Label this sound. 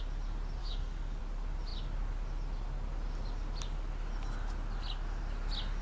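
chirping animal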